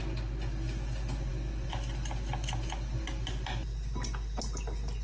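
Wooden spoon clicking against a small glass bowl while stirring a soy and oyster sauce dressing, several light clicks a second that start about one and a half seconds in and stop near the end, over a steady low hum.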